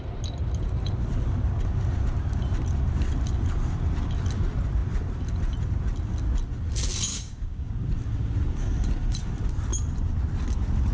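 Heavy truck's diesel engine idling, a steady low rumble, with scattered light clicks and clinks and a short hiss about six and a half seconds in.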